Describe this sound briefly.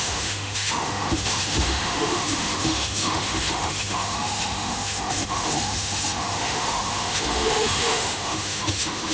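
Henry canister vacuum cleaner running with a steady rushing noise as it sucks sand and grit from the van's carpet.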